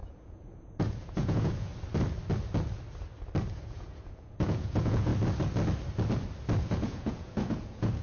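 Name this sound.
fireworks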